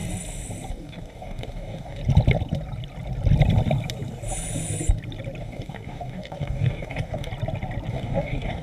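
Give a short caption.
Underwater scuba breathing through a regulator.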